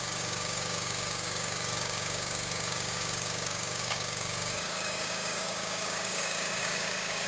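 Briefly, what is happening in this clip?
Small engine of a hydraulic power pack running steadily, driving a hydraulic post puller.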